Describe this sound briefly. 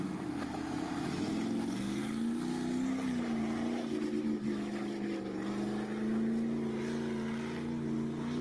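Off-road 4x4 engine revving as it pushes through deep mud.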